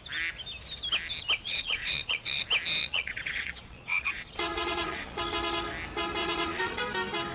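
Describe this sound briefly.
Frogs croaking in quick repeated pulses.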